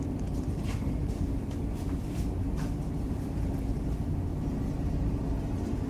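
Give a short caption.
Ship's engine and hull drone heard inside a passenger lounge of the expedition ship MV Plancius.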